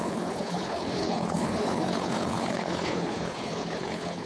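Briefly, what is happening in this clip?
A pack of quarter midget race cars running flat out around a short oval. Their single-cylinder Briggs & Stratton Animal engines make a steady, buzzing racing note that swells and fades as the cars come past and move away.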